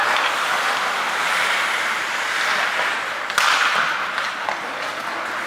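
Ice hockey skates scraping and carving on the ice, with sharp clacks of sticks and puck; loud cracks right at the start and about three and a half seconds in.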